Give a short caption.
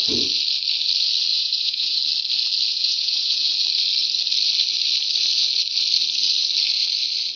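Chicken shashlik skewers sizzling steadily in a shallow layer of hot oil in a frying pan.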